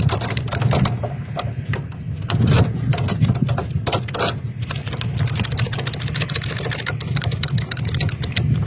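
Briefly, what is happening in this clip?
Hand-operated hydraulic crimping tool being worked to press a copper cable lug, with fast runs of metallic clicks and rattles.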